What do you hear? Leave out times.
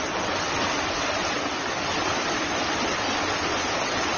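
Small stream rushing over rocks in a riffle: a steady, even rush of water.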